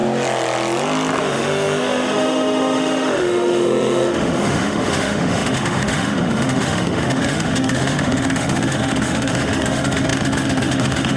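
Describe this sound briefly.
Lifted Chevy pickup trucks' engines running at full throttle through a deep mud pit, revving up and down as the tires churn and throw mud.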